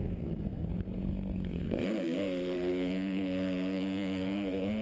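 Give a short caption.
2011 Suzuki RM-Z250 motocross bike's 250 cc four-stroke single-cylinder engine being ridden hard, revving up and dropping back over and over as the rider works the throttle and shifts gears.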